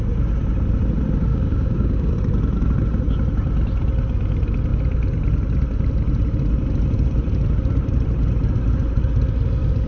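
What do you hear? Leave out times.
2019 Harley-Davidson Low Rider's Milwaukee-Eight 107 V-twin running at low speed, a steady loud rumble as the bike rolls slowly into a lot.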